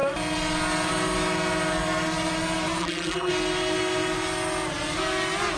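DJI drone's propellers running with a steady multi-toned whine, the pitch dipping slightly about three seconds in and again near five seconds.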